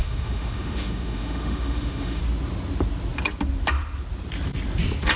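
A few sharp clicks and clunks from a C5 Corvette Z06's six-speed manual shifter as the lever is rocked back and forth to work grease into its dry mechanism, the loudest click about four and a half seconds in. A steady low rumble runs underneath.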